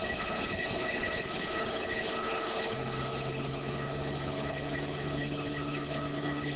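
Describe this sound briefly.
Airbus A320neo's CFM LEAP-1A jet engines running at low power with a steady whine over a wash of noise.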